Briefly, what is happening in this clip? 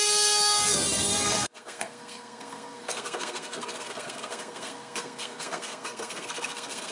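Electric sander running against a cedar edge.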